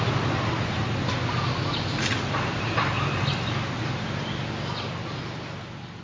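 Outdoor ambience of birds calling in short notes over a steady low rumble, fading out and cutting to silence near the end.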